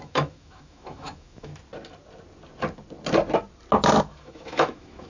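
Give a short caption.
Scattered small clicks, scrapes and knocks from taking old mechanical pegs off a cello: screws being undone and the metal peg units worked out of the wooden pegbox.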